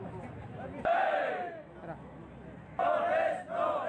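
A crowd of protesters shouting a slogan together over a background murmur: a loud shout about a second in and again near the end, the start of a repeated rhythmic chant.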